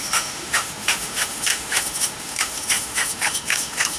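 Salt and pepper being put onto a large raw flap steak: a run of short, crisp bursts, about two to three a second.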